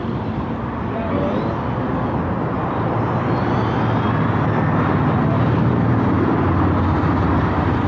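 Classic Mini's four-cylinder A-series engine revving and easing off as the car is driven hard through a cone slalom, getting louder as it comes closer.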